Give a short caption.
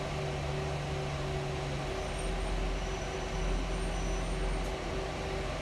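Interior of an Alexander Dennis Enviro400 bus under way: a constant loud fan drone runs throughout.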